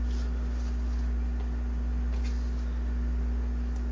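Steady low hum with a few faint light ticks as fingers work a small bent wire pin into model railway track beside the turnout's throw bar.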